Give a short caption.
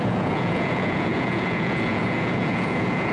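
Running noise of an E4 series Shinkansen at speed, heard from inside the vestibule deck: a steady, loud rumble and rush of wheels on rail and air past the car body.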